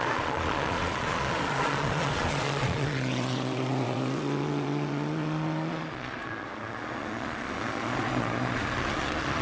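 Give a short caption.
Rally cars on a tarmac special stage accelerating hard past the roadside, engines revving up and dropping back with each quick upshift. The sound switches abruptly several times as one car's pass gives way to another's.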